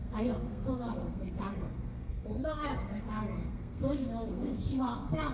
Zhongzheng, Taipei City, Taiwan - Speech
Antinuclear, Next to the protesters in the Legislative Yuan, Zoom H4n+ Soundman OKM II
台北市 (Taipei City), 中華民國